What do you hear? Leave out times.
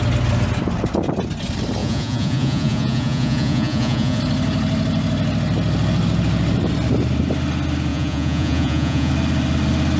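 Chevrolet Kodiak C70 dump truck's 6.0-litre V8 gasoline engine running, its engine speed changing several times.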